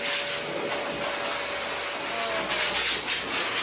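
Steady whooshing noise of a running electric motor moving air, with a faint steady whine through most of it.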